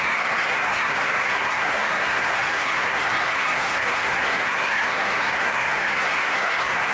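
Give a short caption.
Audience applauding steadily in a resonant church, welcoming a choir onto the stage.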